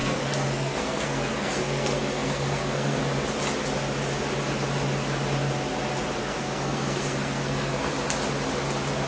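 Steady low mechanical hum, like that of a household appliance such as a fan or air conditioner, with a few faint ticks scattered through it.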